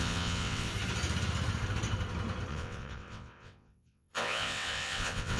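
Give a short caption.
15 hp petrol engine of a Forestwest 26-inch bandsaw sawmill running steadily.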